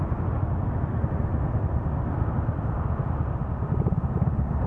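Four-stroke moped engine idling while the bike is stopped, a steady low sound, with city traffic around it.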